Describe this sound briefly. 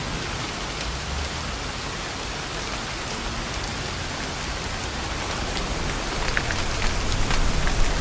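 Steady rain falling on still water, a dense patter of drops on the surface.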